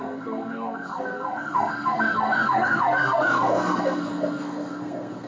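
Emergency vehicle siren in fast yelp mode going by: quick rising-and-falling wails, about three a second, growing louder to a peak past the middle, then dropping in pitch and fading.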